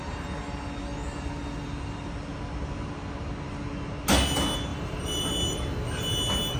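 Beijing Subway Line 7 electric train rumbling slowly along the platform as it comes to a halt. About four seconds in, a sudden loud hiss of air from the brakes marks the stop, followed by short, repeated high-pitched tones.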